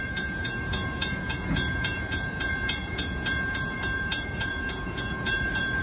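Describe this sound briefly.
First-generation WCH mechanical grade-crossing bell ringing with rapid, steady strikes, over the low rumble of a freight train of tank cars at the crossing.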